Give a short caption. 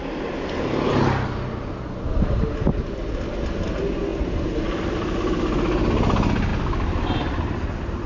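Motor vehicles passing on a road over a constant low rumble.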